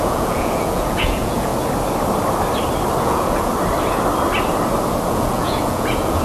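Birds chirping, with short high calls scattered through, over a steady rushing background noise. A single low thump comes near the end.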